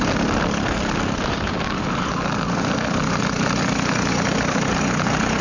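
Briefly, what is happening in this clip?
Briggs & Stratton LO206 single-cylinder four-stroke kart engine running hard, heard on board.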